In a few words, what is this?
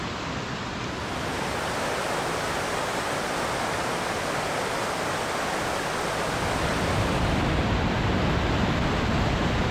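creek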